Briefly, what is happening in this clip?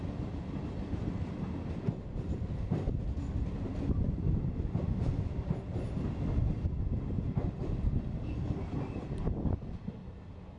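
Regional express train's passenger coaches rolling past as the train pulls out of the station, wheels clicking and clattering over the rail joints.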